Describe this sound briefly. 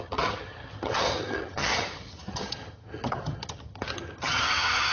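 Cordless drill-driver backing screws out of a metal door hinge: a few short bursts.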